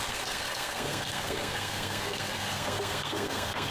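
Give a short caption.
Cracked-wheat (dalia) patties sizzling steadily as they shallow-fry in hot oil over medium heat, with a few light taps.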